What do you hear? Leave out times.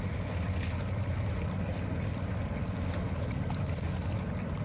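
Single outboard motor of a small open boat running steadily as it passes across the bay, a continuous low drone.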